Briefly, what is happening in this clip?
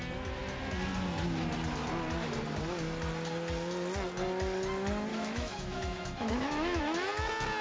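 Hatchback race car engine revving hard through a corner, pitch rising and falling with the throttle and held steady mid-corner, with tyres squealing as the car slides.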